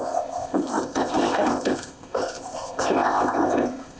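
A wooden spatula stirring a thick, wet mix of mashed rice and jaggery in a metal pressure cooker: a run of wet squelching, scraping strokes, one after another.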